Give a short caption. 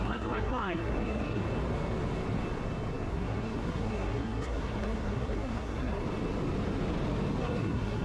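Steady drone of a jump plane's engine and propeller heard inside the cabin.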